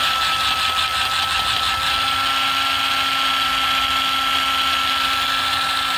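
Makita 9.6 V cordless impact driver running free with its trigger held, a steady high motor whine with hiss, a little noisy.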